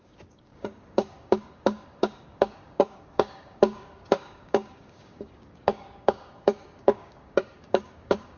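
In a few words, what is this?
axe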